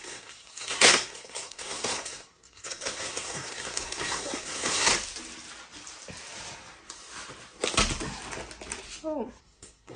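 Clear plastic sleeve crinkling and rustling as a rolled diamond-painting canvas is pulled out and handled, with sharp crackles about a second in and again near eight seconds.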